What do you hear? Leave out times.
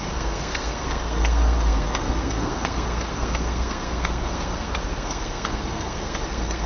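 Car turn indicator ticking steadily inside the cabin of a car stopped with its engine idling low underneath.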